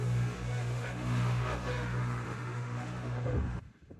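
A loud, steady low hum from an engine or motor, with people's voices chattering over it; it cuts off suddenly near the end.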